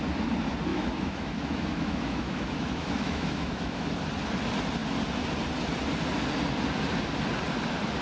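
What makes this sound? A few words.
jet engine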